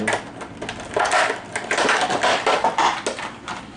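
Cardboard box and plastic packaging being handled and pulled open: irregular crinkling and rustling that comes in a run of bursts.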